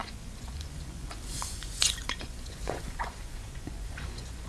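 Close-miked eating sounds: chewing and biting into sauced chicken, with scattered wet smacks and clicks. The loudest smack comes about two seconds in.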